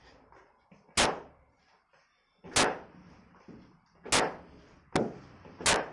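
Cricket bat striking a cricket ball hung on a string, one sharp knock about every second and a half, four in all, with a lighter click between the last two.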